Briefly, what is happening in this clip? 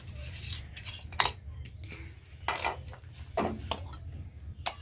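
Steel spoon clinking and scraping against a steel mixer-grinder jar and a steel plate as powdered sugar is scraped out over dried amla pieces: scattered, irregular clinks.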